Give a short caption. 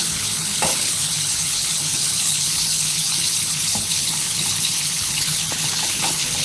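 Ribeye steaks sizzling in butter in a frying pan, a steady hiss. A few light clicks of a spoon against the pan as the butter is spooned over the steaks.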